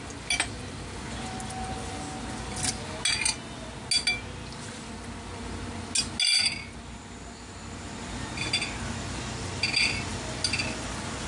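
Scattered clinks and knocks of kitchen utensils and dishes around a wok of marinating pork, the loudest a short cluster about six seconds in and fainter taps near the end.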